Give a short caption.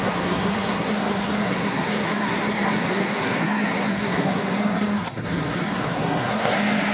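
FG Wilson 200 kVA diesel generator set running steadily at constant speed, a loud even engine hum that holds one pitch throughout.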